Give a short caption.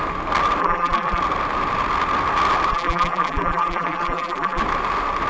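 Heavy cloudburst rain beating steadily on a moving car's roof and windshield, heard from inside the cabin along with the car's engine and road noise.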